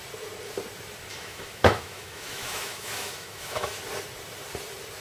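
A single sharp click about one and a half seconds in, over quiet room tone, followed by a few faint soft noises.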